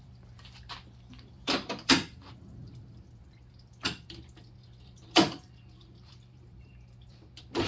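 Cylinder honing machine with the hone being set into a freshly bored two-stroke jet-ski cylinder: a few sharp metallic clicks and knocks over a low steady hum. Near the end the hone starts up with a sudden loud, steady whir.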